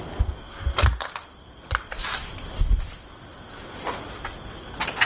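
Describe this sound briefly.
Steady low rumble of distant interstate truck traffic under a steady high-pitched drone.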